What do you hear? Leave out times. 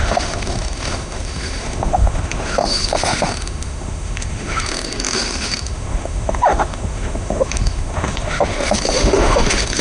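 Spinning reel being cranked in short spurts as a lure is retrieved, a light clicking rattle with a thin gear whine, separated by quieter pauses.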